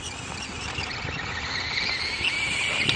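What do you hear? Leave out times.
SKYRC SR5 1/4-scale RC dirt bike's brushless electric motor and drivetrain whining as it rides across sand.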